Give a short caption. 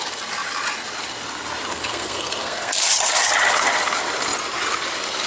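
HO-scale model train running on its track, heard from a camera riding on the train.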